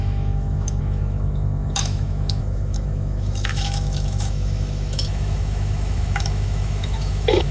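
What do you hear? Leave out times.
Whole spices sizzling in hot oil in a nonstick kadai, with scattered clicks of spices dropped in and a silicone spatula knocking the pan.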